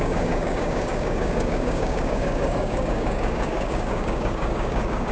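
Engine of the Elephanta Island toy train running close by as the train moves off slowly, a loud, steady rumbling hum.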